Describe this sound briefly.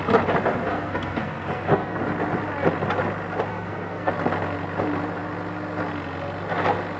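CASE backhoe loader's diesel engine running steadily while the rear bucket digs into stony ground.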